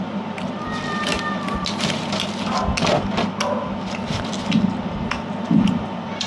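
A person chewing a crisp snack close to the microphone: irregular small clicks and crunches, with a faint steady hum underneath.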